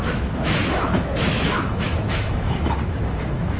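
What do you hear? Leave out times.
Steady low rumble of workshop background noise, with scattered metal clicks and clanks as a strut's coil spring, mount and bearing are handled in a spring compressor.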